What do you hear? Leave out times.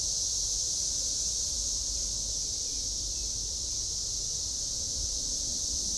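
A steady, high-pitched chorus of insects buzzing without a break, over a low rumble of wind on the microphone.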